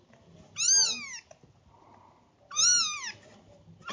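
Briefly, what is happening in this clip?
Four-week-old kittens mewing over and over with high, thin, arching cries, sometimes several in quick succession.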